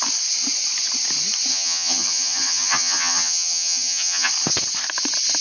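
Goats grazing close by, biting and tearing grass and stepping in leaf litter: scattered short clicks and crunches. Behind them is a steady high drone of insects.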